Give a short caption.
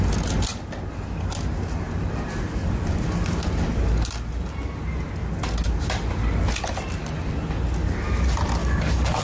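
Scissors snipping through a thin clear plastic food container, with the plastic crackling as it is handled.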